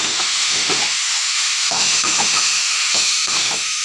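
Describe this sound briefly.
Potatoes, tomatoes and spices frying in oil in a kadhai, sizzling steadily, while a perforated steel spatula stirs and scrapes against the pan in many quick strokes.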